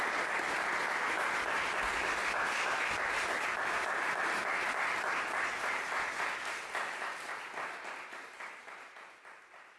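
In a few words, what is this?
applause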